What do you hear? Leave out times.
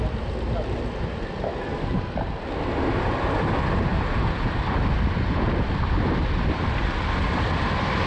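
Road noise from a bicycle ridden in city traffic.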